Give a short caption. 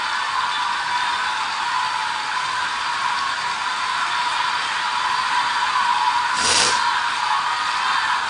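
Large concert audience applauding, a steady wash of clapping.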